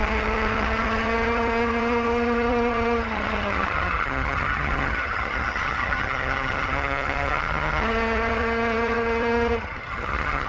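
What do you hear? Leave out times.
Racing kart's two-stroke engine heard onboard at full throttle.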